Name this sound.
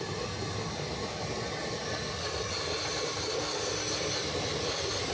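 sizzling oil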